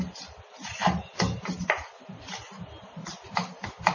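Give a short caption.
Spoon stirring thick besan (gram-flour) batter in a stainless steel bowl.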